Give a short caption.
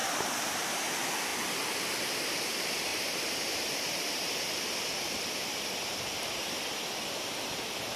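River water rushing over rocks and stones in shallow rapids.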